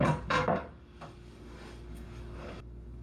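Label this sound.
slow cooker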